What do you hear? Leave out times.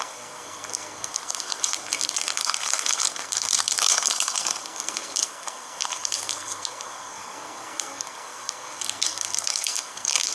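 Plastic packet wrapper being crinkled by hand, in irregular crackling bursts with short pauses between them.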